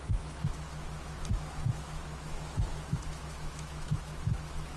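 Slow heartbeat, soft paired lub-dub thumps repeating about every 1.2 seconds, over a steady low drone of theta-wave tones and a faint hiss of rain.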